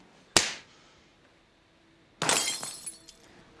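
Glass breaking in a film soundtrack: a single sharp knock about half a second in, then near the middle a loud shattering crash with a ringing tail that dies away over about a second.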